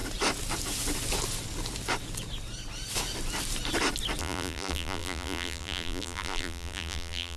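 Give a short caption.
A male red kangaroo sniffing and snuffling at a female's rear in a series of short, irregular sniffs: he is testing her urine to tell whether she is ovulating.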